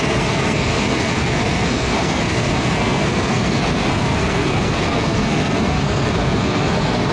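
Flash-flood river water rushing over rocks: a steady, loud rush of turbulent muddy water.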